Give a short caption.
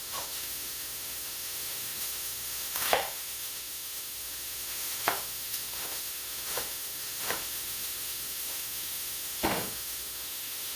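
Steaks sizzling away in a pan, a steady hiss, with a chef's knife chopping lettuce on a plastic cutting board: scattered sharp knocks of the blade on the board, the loudest of them louder than the sizzle.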